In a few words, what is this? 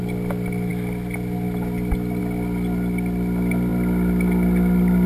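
aquarium hum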